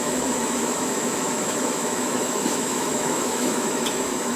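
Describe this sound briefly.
A steady mechanical drone from a motor or blower, holding two constant tones, one middling and one high, with scattered sharp clicks and cracks as kitchen scissors cut through a raw lobster's shell and the pieces are handled.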